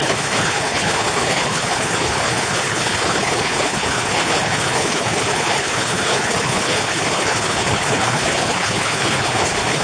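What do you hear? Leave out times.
Jungle waterfall and river cascade rushing over rocks, a steady, unbroken rush of water.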